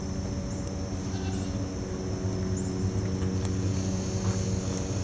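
A steady low mechanical hum, such as an idling engine, growing a little louder about two and a half seconds in.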